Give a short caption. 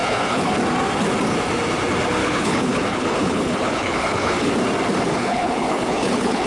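X'Trapolis electric multiple unit pulling out and running past at close range: steady noise of steel wheels on rail, with a few faint steady tones in it.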